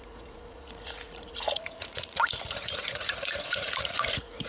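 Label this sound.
liquid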